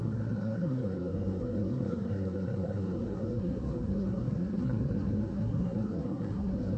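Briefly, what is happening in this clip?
Steady low rumble and hum of outdoor background noise, with a few faint brief sounds over it.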